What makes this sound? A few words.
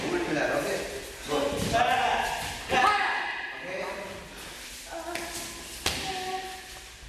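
kick impact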